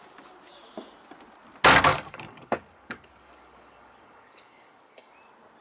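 A wooden door shutting with a loud bang about one and a half seconds in, followed by two smaller knocks about a second later.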